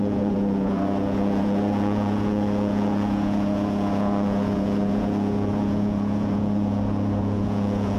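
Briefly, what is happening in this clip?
Airboat's engine and air propeller running steadily at cruising speed.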